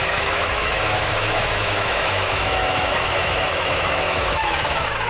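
RC car's electric motor and drivetrain running at high speed with the car up on a bench, its ice tires spinning freely while a hot dog is held against one tire and torn up. Near the end the throttle comes off and the motor winds down with a falling whine.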